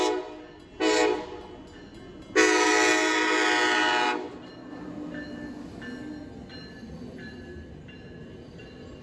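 Train air horn sounding in a long-short-long pattern, ending a standard grade-crossing horn sequence. A loud blast ends at the start, a short blast follows about half a second in, then a long blast of nearly two seconds. After that the train rolls by with a steady rumble and faint, evenly repeating tones.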